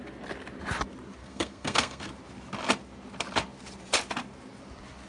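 Irregular sharp clicks and knocks of something being handled and moved, about nine of them, stopping about four seconds in.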